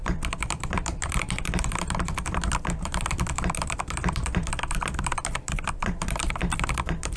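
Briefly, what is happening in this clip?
Continuous fast typing on a Yunzii KC84 mechanical keyboard fitted with lubed Ajazz Peach switches, stock keycaps, band-aid-modded stock stabilisers and foam in the case: a dense, unbroken stream of keystrokes.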